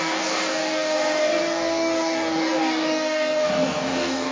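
Several E-flite Cessna 150 radio-controlled foam planes flying overhead, their electric motors and propellers giving a steady whine made of several pitches at once that slowly drift up and down.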